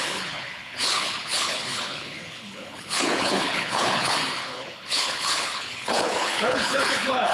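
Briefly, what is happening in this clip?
Radio-controlled monster truck driving hard on a concrete floor: its motor whining up and down in pitch, with repeated sharp knocks from the truck landing and bouncing, against people talking in a large echoing hall.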